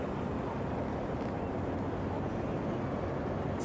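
Steady outdoor noise of traffic around the station area mixed with wind on the microphone. A short high hiss starts near the end.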